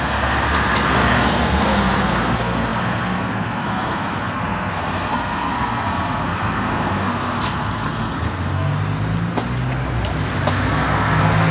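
Steady road traffic noise with a low engine hum that grows in the last few seconds, and a few light clicks.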